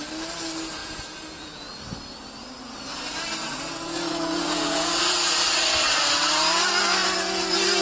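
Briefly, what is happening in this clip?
450-size quadcopter's electric motors and propellers whirring, the pitch rising and falling as the throttle changes.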